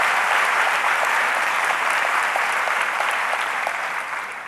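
Audience applauding, the clapping dying away over the last second.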